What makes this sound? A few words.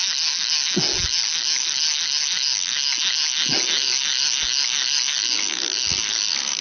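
fishing reel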